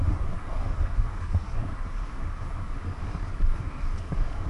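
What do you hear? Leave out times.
Ski boots crunching and ski pole tips planting in packed snow during a walk along a bootpack: irregular sharp knocks and crunches, with a steady low wind rumble on the microphone.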